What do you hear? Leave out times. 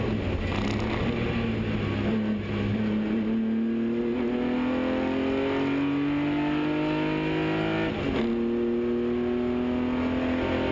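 BMW 325i (E30) straight-six race engine heard from inside the cockpit at full throttle.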